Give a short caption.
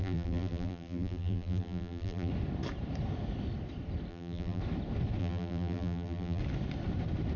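Strong gusty wind buffeting the microphone, a heavy uneven low rumble, with the faint steady whine of a distant airliner's engines on final approach beneath it.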